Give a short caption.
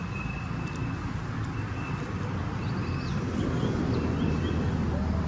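Outdoor ambience.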